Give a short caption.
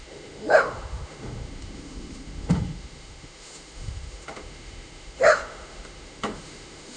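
A dog barking.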